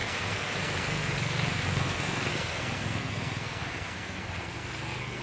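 Steady rush of stream water pouring down a small cascade.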